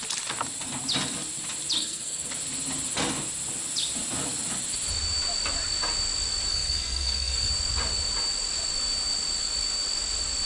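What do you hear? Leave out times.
Steady high insect chirring with scattered knocks and clicks of handwork.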